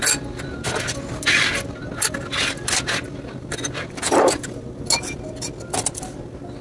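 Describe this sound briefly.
Scattered light clicks, taps and short scrapes of wooden wick-centering sticks and metal candle tins being handled and set down on a countertop.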